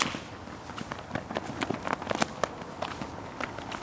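Footsteps and light handling noises of a flag-waver (vendelier) moving through a flag-waving demonstration: irregular soft taps and ticks, with one sharper tap just after the start.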